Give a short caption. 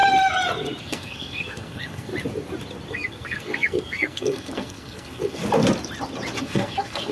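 Domestic goslings peeping in a steady run of short, high chirps.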